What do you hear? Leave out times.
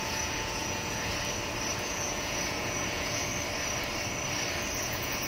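Night ambience: insects making a steady high trill over a low, even rumble.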